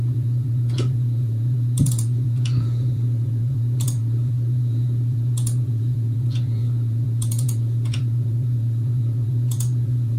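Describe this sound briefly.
Computer mouse clicking.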